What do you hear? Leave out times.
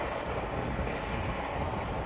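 Steady low rumble of the ferry Porfyrousa under way, with wind buffeting the microphone.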